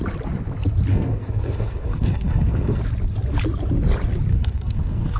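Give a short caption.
Kayak paddling: paddle blades dipping and splashing with many small splashes and drips, over a steady low rumble of wind on the microphone.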